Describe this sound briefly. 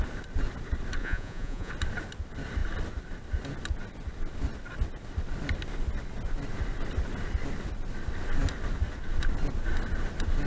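Mountain bike ridden fast over a rough grass track, picked up by a rider-mounted action camera: wind on the microphone and a steady jolting rattle of the bike over the bumps, with one sharp click late on.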